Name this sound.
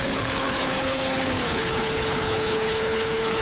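RC plane motor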